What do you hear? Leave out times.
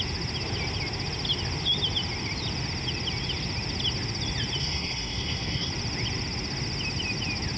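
Open-air ambience with a steady high-pitched drone and low background noise.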